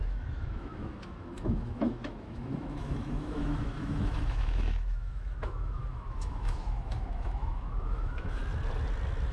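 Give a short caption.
An emergency vehicle's siren wailing.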